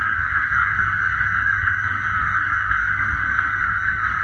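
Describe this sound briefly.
Chorus of night insects.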